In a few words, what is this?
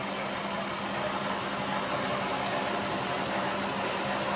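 stand mixer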